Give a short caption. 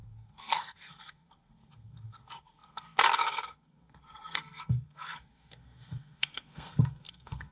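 Metal Pokéball tins being handled: hands rubbing and gripping the thin tin shells, with scrapes and light metal knocks as they are turned and set down.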